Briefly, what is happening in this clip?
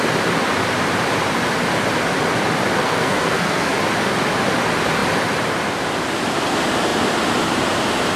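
Steady rushing of water from a waterfall pouring over a ledge, giving way to the quieter rush of a rocky stream.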